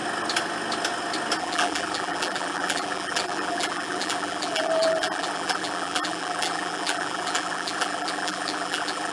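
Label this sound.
level crossing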